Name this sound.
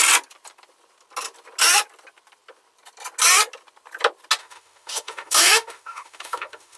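woodworking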